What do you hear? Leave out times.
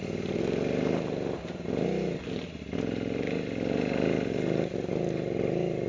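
KTM 950 Super Enduro's 942 cc LC8 V-twin engine running under the rider's throttle, its note rising and falling with a few brief dips as the revs change.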